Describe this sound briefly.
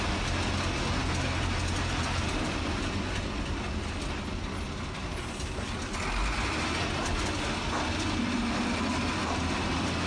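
DINA CATOSA Sansón bus running steadily, a low diesel drone with road and body noise.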